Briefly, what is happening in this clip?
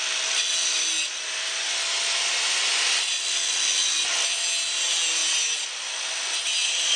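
Angle grinder with a thin cut-off wheel cutting into a steel suspension control arm. The grinding is continuous.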